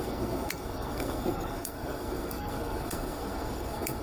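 Four sharp clicks about a second apart as the latches on a 9-pin D-sub cable connector are worked between the unlatched and latched positions.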